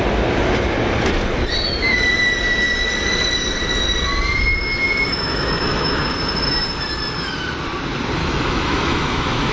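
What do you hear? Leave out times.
Two coupled electric locomotives rolling past, an EF510 hauling an unpowered EF64, with a steady rumble of wheels on rail and irregular clicks over the joints and points.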